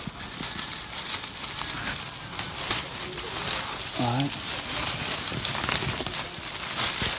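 Lychee tree leaves and twigs rustling and crackling as a hand pulls through the foliage to break fruit clusters off the branch. There are sharp snaps about three seconds in and again near the end.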